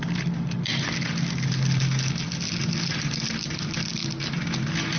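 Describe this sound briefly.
Snap-off utility knife cutting through a bar of soap scored into a grid, with crunchy crackling as small soap cubes break away and scatter onto the surface.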